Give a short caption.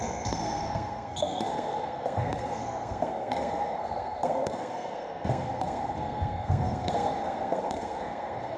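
A racketball rally on a squash court.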